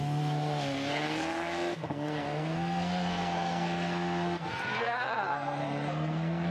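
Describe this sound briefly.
Nissan 240SX (S13) with a turbocharged KA24E four-cylinder drifting, the engine revving up and falling off again and again over the squeal and hiss of sliding tyres.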